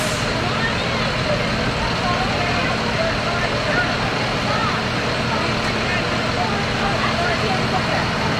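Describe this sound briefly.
Thomas Saf-T-Liner C2 school buses idling.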